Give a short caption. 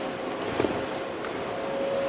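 Vacuum cleaner running steadily with a constant whine, with a few faint clicks over it.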